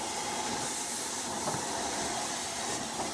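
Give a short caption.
Southern Railway S15 steam locomotive No. 847 pulling away with a train of coaches, with a steady hiss and rush of steam.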